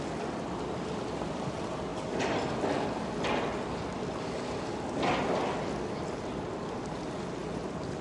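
Steady rumbling wash of the 1,013.5-foot lake freighter Paul R. Tregurtha passing close by, with water surging against the canal wall several times.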